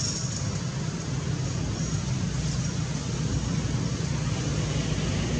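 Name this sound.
traffic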